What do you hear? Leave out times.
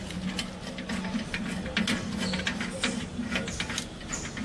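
Small metal clicks and light knocks from mounting bolts and nuts being fastened by hand inside a steel pannier box, over a faint steady low hum.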